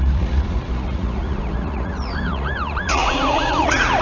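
Police car siren in a fast yelp, a quick up-and-down wail about three times a second, coming in about one and a half seconds in and growing louder over a low rumble. About three seconds in, a broad rushing noise joins it.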